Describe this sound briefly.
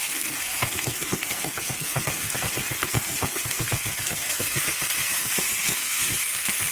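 Food frying in hot oil in a pan, a crackling sizzle.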